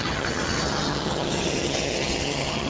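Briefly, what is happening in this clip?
Twin-engine jet airliner passing low overhead on landing approach.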